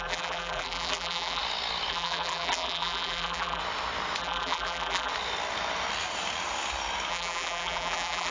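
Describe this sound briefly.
Two-stroke chainsaw running steadily, with scattered sharp crackles over it.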